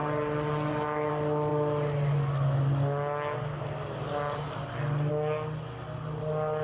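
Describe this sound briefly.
Single-engine propeller aerobatic plane flying stunts overhead.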